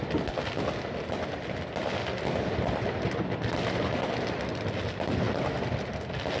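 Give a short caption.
Many fireworks and firecrackers going off at once: a dense, unbroken run of bangs, pops and crackles with no pause, as aerial shells burst over the rooftops.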